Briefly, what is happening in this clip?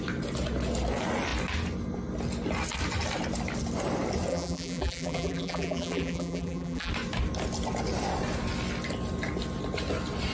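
Dog chewing and tearing at a raw whole chicken: irregular wet smacking and sharp crunching clicks.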